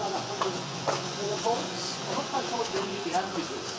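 Steady low hum of large outdoor electrical machinery, the enclosed motor-generator sets that power the transmitters, with a few footsteps on concrete.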